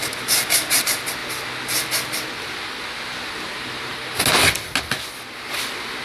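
Cardboard box being handled: a run of short scratchy rustles and scrapes, then one sharp knock about four and a half seconds in, followed by a few lighter taps.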